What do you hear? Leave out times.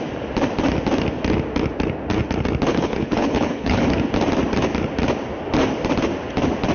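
Son of Zeus 108-shot firework cake firing.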